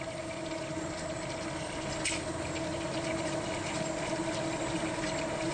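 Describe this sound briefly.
A one-foot gauge 0-4-2 tank steam locomotive in steam, with a steady running noise and a hum.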